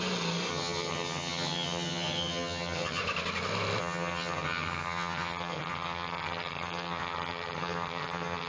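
Turbocharged diesel engine of a John Deere pulling tractor winding down at the end of a pull: the engine note falls steadily as it comes off full throttle, then a few short throttle blips while it idles. A high turbo whistle glides down in pitch as the turbocharger spools down.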